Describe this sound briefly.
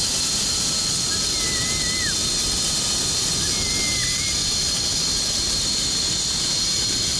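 Zipline trolley's pulleys running along the steel cable with a steady high whine, over loud wind rush on the microphone during a fast descent; a few short high chirps sound briefly.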